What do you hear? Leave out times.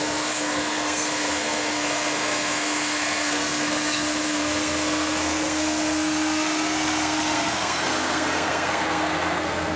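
Street traffic with vehicle engines running close by.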